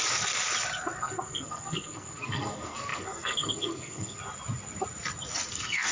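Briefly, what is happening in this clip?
Free-range native chickens (ayam kampung) clucking in short scattered calls.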